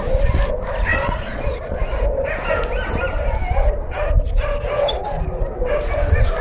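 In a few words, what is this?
dog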